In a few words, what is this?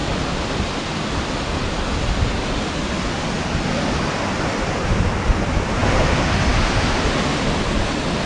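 rushing noise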